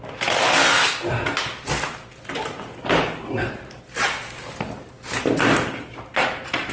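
Cordless DeWalt impact driver running in short bursts as it backs out the bolts holding the cooling-fan shroud to the old radiator, among knocks and clatters of the plastic fan shroud being handled and lifted off.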